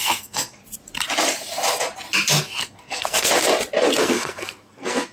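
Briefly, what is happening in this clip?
Hand squeezing and crushing damp naphthalene powder soaked with kerosene in a bowl.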